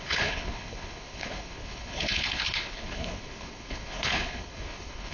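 Computer keyboard keys being typed: a few single key clicks and a quick run of about six strokes a little before the middle, with the sharpest click near the end.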